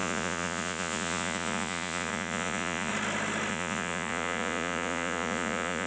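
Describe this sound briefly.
JCB backhoe loader's diesel engine running steadily at a low, even pitch as the backhoe digs.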